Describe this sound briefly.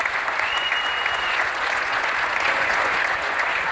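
Audience applauding steadily, a dense patter of many hands clapping.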